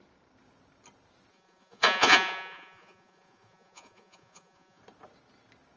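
Steel parts of a pair of Matco oil filter pliers being handled and fitted together: a few light metal clicks, then a loud metallic clank that rings briefly about one and a half seconds in, then more small clicks as the pieces are worked.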